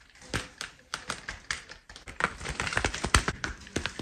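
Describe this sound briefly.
Bengal cat's claws scratching and gripping a sisal-rope scratching post.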